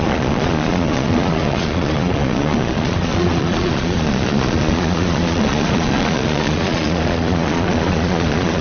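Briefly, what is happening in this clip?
Freight cars of a mixed freight train rolling past: the steady, loud noise of steel wheels on the rails.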